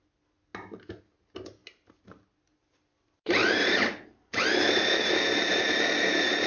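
Khind electric mini food chopper: a few light clicks and knocks as the motor head is seated on the glass bowl, then the motor whirs up with a rising whine in a short pulse, stops, and starts again for a long steady run. It is chopping onion, garlic and chillies coarsely.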